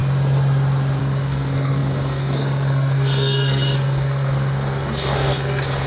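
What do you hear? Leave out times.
Road roller's diesel engine running steadily at idle, a constant low drone, with a few scattered knocks.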